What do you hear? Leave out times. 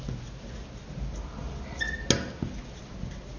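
Marker pen writing on a glass lightboard.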